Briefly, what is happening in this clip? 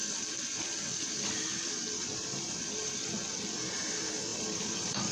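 Meat tagine simmering on the stove, a steady low bubbling of the broth.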